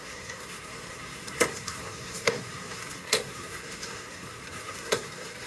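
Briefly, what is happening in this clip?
Steady hiss of rain.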